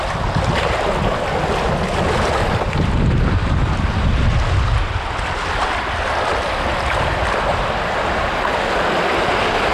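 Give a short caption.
River water rushing and splashing through a shallow riffle, heard close to the water from a canoe running through it, with wind buffeting the microphone in gusts.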